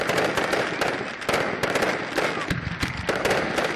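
Aerial fireworks going off in a rapid barrage: many sharp bangs and crackles in quick succession, several a second, with no pause between them.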